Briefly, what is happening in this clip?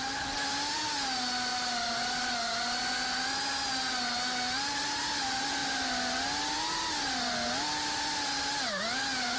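FPV quadcopter's brushless motors and propellers whining, heard close from the drone's own onboard camera.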